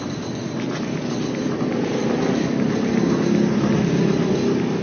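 A motor vehicle's engine running steadily, growing louder over the first few seconds and then holding.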